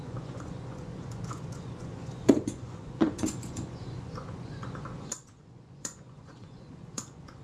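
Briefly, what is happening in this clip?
A small screwdriver working on the metal body of a Kodak Retina II camera, undoing the front door's hinge screws: scattered light metallic clicks and taps over a low scraping handling noise.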